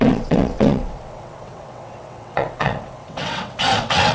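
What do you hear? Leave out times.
Reflective foil insulation being worked into the wall framing between wooden studs: several bursts of rustling and sharp knocks, with quiet gaps between them.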